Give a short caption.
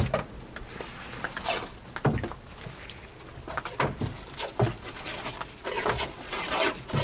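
Irregular light knocks and clicks of wooden canvas stretcher frames being handled and stacked against one another.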